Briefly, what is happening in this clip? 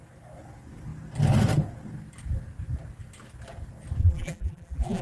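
Juki industrial sewing machine stitching in several short bursts, starting and stopping as bias binding is fed under the presser foot around the edge of the fabric.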